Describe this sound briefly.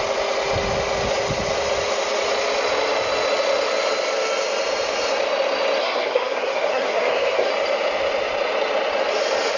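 Radio-controlled model tractor's drive whining as it hauls loaded dump trailers over gravel, its pitch drifting slightly.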